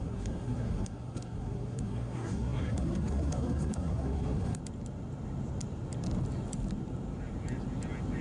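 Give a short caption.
Road and engine noise heard from inside a moving car: a steady low rumble, with frequent small clicks and knocks through it.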